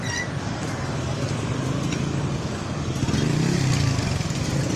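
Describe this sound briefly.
Motorcycle engines running in street traffic, over a steady traffic hum.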